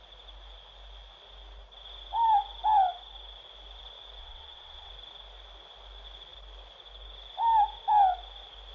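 Morepork (ruru) owl giving its two-note 'more-pork' call twice, about five seconds apart, over a steady high insect chirring.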